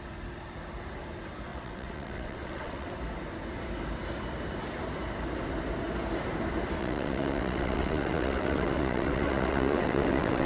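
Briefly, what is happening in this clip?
Pullman-Standard R46 subway train arriving at an underground station.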